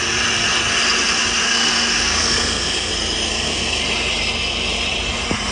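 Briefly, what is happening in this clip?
A vehicle engine running steadily close by, a low pulsing rumble under a loud, even hiss.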